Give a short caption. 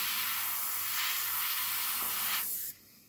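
Airbrush (Fengda FA-180X, 0.3 mm nozzle) spraying thinned acrylic paint in a test pass: a steady hiss of air and paint mist.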